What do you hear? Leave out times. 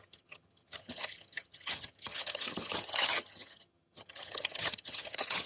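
Clear plastic shrink-wrap being torn and peeled off a DVD case, crackling and crinkling in bursts.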